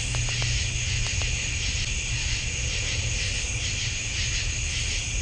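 Night-time chorus of crickets: a steady, finely pulsing high trill in several layers, over a low steady rumble. A few faint clicks sound near the start and near the end.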